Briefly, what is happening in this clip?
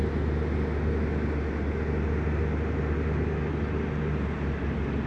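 Steady low hum and rumble of background noise.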